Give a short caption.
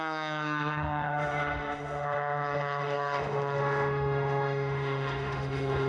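Edge 540 aerobatic plane's modified six-cylinder Lycoming engine and propeller running at high power as it passes.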